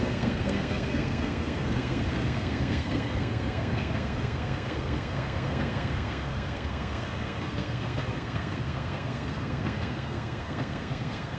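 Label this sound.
freight train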